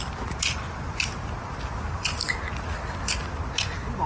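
Footsteps on a gritty paved trail: irregular crisp scuffs and crunches, about seven of them, over a low steady rumble on the microphone.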